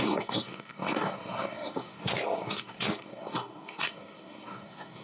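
Footsteps crunching on gravel and dry leaves: a string of short, irregular crunches, the loudest about two and two and a half seconds in, dying away near the end.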